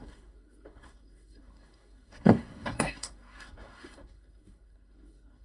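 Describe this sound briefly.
Plates, a spoon and pancakes being handled on a kitchen table as pancakes are filled and rolled.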